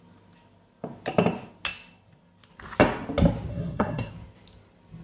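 Set of forged chrome-vanadium steel open-end spanners in a plastic rack, clinking and knocking against one another as they are handled and set down on a wooden table. A string of sharp metallic clinks comes in two clusters, about a second in and around three seconds in, the loudest near the three-second mark.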